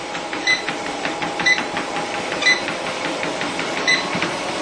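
Running home treadmill: a steady motor hum with a short, slightly ringing click about once a second as the belt turns.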